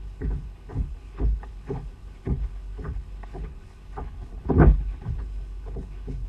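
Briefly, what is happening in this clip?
Wind rumbling on the microphone.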